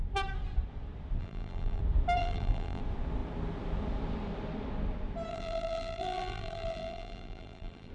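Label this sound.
freight train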